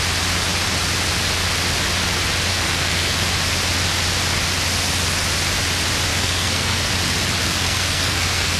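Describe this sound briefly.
Robinson R22 helicopter in cruise flight, heard from the open side of the cockpit: a steady, loud rush of wind over the microphone with a constant low drone from the piston engine and rotors underneath.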